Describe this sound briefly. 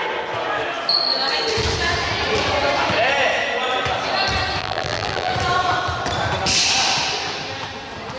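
Balls bouncing again and again on a sports hall floor, with people chattering, all echoing in the large hall.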